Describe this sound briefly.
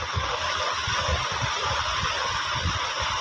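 Steady hissing background noise with irregular low rumbling thumps.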